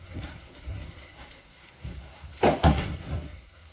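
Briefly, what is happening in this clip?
Goat bleating.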